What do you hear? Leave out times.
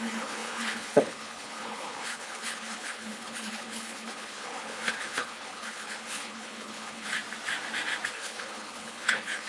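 Graphite pencil scratching faintly on paper in short, repeated shading strokes.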